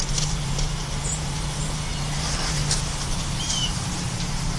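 Outdoor ambience: a steady low hum with scattered small clicks and a couple of short bird chirps, one about three and a half seconds in.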